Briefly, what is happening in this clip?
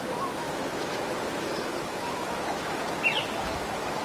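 Birds calling over a steady soft hiss.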